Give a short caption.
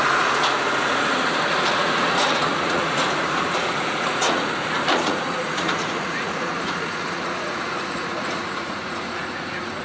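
Tractor engine running while pulling a loaded silage trailer over rough ground, with rattles and a few sharp knocks from the trailer.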